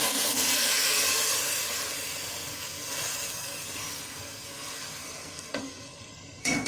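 Water hissing and sizzling as it hits the hot oil and chicken in an aluminium pot, loudest at the start and dying away over several seconds as the water comes up to heat. A quick run of sharp metallic clinks near the end.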